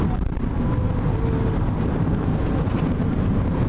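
Steady low rumble of a car's road, engine and wind noise heard from inside the cabin at highway speed.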